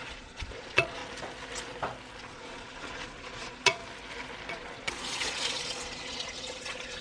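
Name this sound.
water tap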